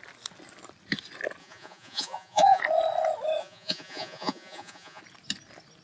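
Metal ladle stirring a pot of soup, knocking lightly against the metal pot in scattered clicks. About two and a half seconds in, an animal call, about a second long, is the loudest sound.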